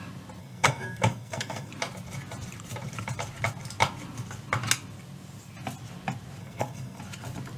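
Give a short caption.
Irregular small metallic clicks and taps of a screwdriver working the screw of a new capacitor's mounting clamp on a steel radio chassis, over a low steady hum.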